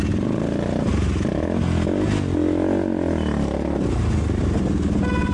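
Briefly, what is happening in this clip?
KTM RC200's single-cylinder engine through an SC-Project aftermarket exhaust, loud, revving up and easing off again and again while riding.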